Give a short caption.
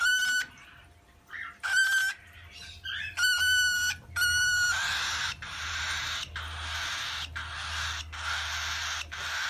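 Lutino cockatiel vocalising.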